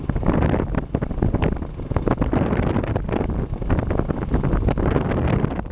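Wind buffeting the microphone on a moving vehicle: a loud, uneven rushing noise with frequent gusts, with the vehicle's running noise underneath.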